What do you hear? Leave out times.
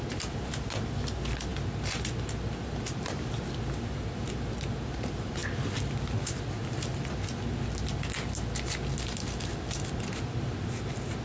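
Trading cards being handled and sorted by hand: irregular light clicks and snaps as cards are flicked, tapped and laid down, over a low steady hum.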